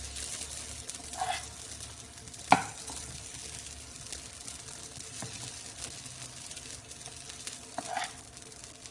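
Dosa batter sizzling softly in a hot appe (paniyaram) pan as more batter is spooned over the top, with a sharp clink of the utensils about two seconds in and two short squeaky scrapes, one about a second in and one near the end.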